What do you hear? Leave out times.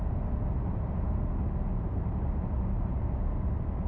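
SRT KTX-Sancheon high-speed train running at speed.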